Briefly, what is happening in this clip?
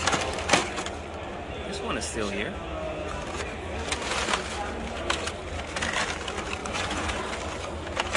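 Blister-carded die-cast toy cars being rummaged through in a bin, the plastic packs clicking and clacking against each other at irregular moments, over a steady background of many people talking in a crowded hall.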